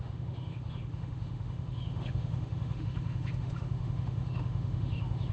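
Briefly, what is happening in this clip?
Young chickens peeping over and over, short falling cheeps, over a steady low hum.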